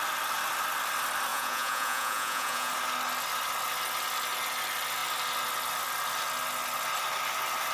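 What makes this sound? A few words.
drill press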